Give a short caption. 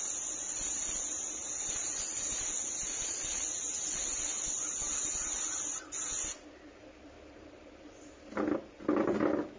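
Airbrush spraying paint: compressed air hissing in several short bursts.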